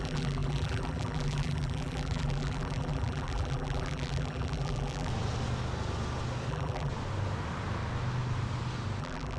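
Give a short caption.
Downtown street ambience: a steady low hum of vehicle engines and road traffic.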